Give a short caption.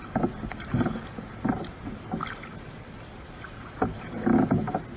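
Kayak paddle strokes dipping and splashing in river water, in uneven runs.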